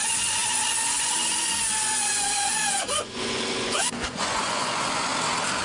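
Small hand-held die grinder with a grinding disc, whining steadily as it grinds the steel end of a hydraulic ram to bevel it for welding. The whine cuts out briefly twice about three to four seconds in, then comes back rougher as the disc bites harder.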